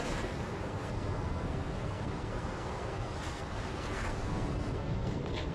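Steady wind buffeting the microphone over the wash of sea surf on the rocks, with a few faint clicks near the end.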